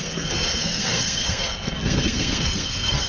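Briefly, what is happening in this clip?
Wind rumbling and buffeting on the microphone, a steady low fluttering noise, with a faint steady high-pitched tone underneath.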